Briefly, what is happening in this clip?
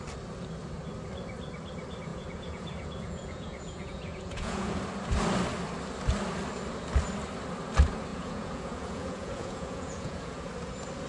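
A swarm of agitated honeybees buzzing steadily around an open hive.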